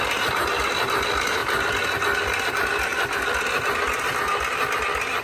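Starter motor cranking a Detroit-badged diesel engine steadily without it firing, then stopping abruptly. No fuel is reaching the injectors.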